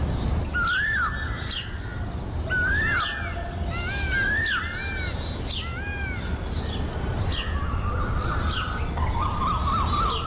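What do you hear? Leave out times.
Indian peafowl calling.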